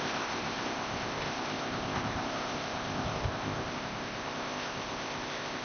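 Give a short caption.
Heavy rain falling and a torrent of floodwater rushing along a flooded street, a steady, even wash of water noise.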